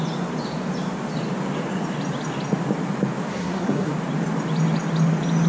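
Outdoor riverside ambience: a steady low hum with faint, scattered bird chirps, and a few soft ticks as the fly and line are handled about two and a half to three and a half seconds in.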